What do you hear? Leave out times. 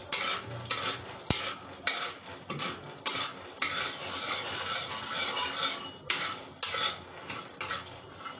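Metal spatula scraping and stirring raw peanuts around a kadhai while roasting them, with the peanuts rattling against the pan in quick, repeated strokes.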